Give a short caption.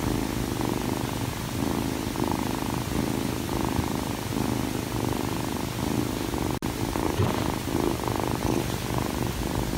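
Ragdoll kitten purring steadily and faintly while being stroked.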